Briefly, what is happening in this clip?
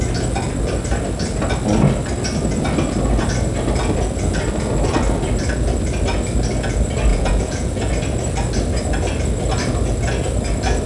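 Pendulum wall clock ticking steadily.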